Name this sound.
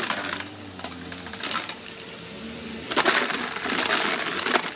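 vacuum cleaner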